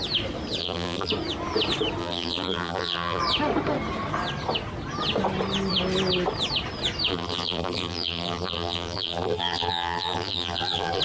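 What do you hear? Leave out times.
A group of ducklings peeping continuously.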